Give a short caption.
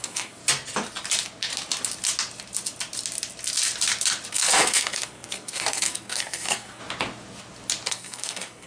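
Baseball card pack wrappers torn open and crinkled by hand, with the cards slid out.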